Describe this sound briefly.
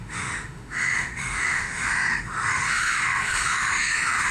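A flock of house crows cawing, many harsh overlapping caws almost without pause, as they mob a barn owl.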